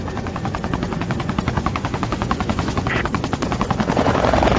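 Rescue helicopter heard from inside its cabin: the main rotor's rapid, even blade chop over the steady turbine whine, getting louder near the end.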